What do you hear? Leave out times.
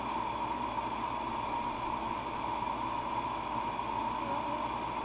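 Steady, even whooshing hum of electric fans running, with no breaks or changes.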